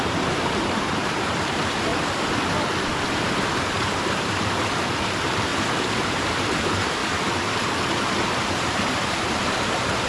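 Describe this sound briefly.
Steady rushing water.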